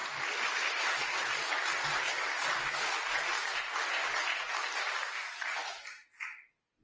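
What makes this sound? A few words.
applause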